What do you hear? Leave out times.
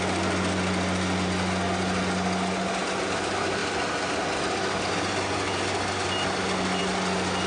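Kubota combine harvester's diesel engine and machinery running steadily under load while cutting rice.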